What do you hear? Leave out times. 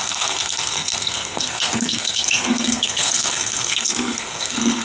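Gram-flour hinche (buffalo spinach) fritters deep-frying in hot oil in a small aluminium kadai: a steady hiss with many small crackles and pops.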